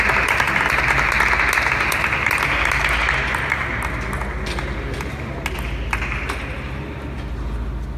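Spectators applauding a won point in a table tennis match, with loud claps in a steady rhythm of about two and a half a second over the general clapping. The applause dies away about three and a half seconds in, leaving a few scattered clicks in a quieter hall.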